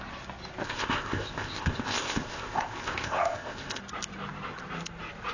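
Month-old Shih Tzu puppy panting and moving about on a blanket-covered wire cage. Scattered clicks, and two sharp knocks about two and three seconds in, with a short high sound just after.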